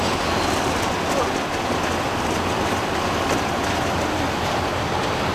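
Converted school bus driving at highway speed, heard from inside the cabin: steady engine drone and road noise.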